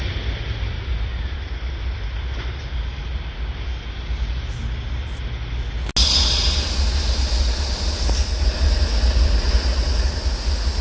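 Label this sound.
rail yard ambience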